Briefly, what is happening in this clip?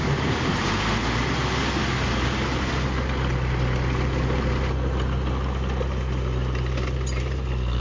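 Diesel engine of heavy earthmoving machinery running steadily.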